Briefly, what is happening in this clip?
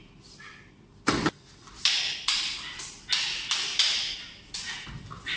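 Bare feet and bodies slapping and thudding on foam floor mats during stick-grappling sparring: a string of sharp slaps and taps.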